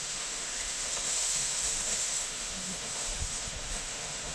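Curry sizzling in a black wok over a wood fire, a steady hiss, with a few low knocks about three and a half seconds in.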